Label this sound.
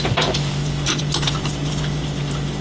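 screws and hex key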